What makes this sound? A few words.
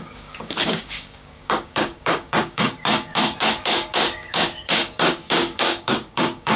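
blade grid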